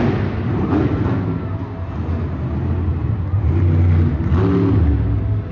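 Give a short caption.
Bigfoot monster truck's engine revving hard as the truck climbs over and crushes junk cars, with a few loud crunching surges along the way.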